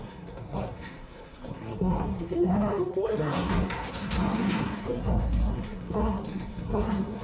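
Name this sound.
pig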